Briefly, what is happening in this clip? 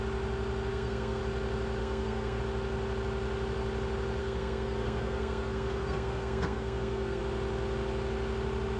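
Skid steer's diesel engine running steadily at working throttle to drive the mounted firewood processor's hydraulics, with a steady tone held over the drone.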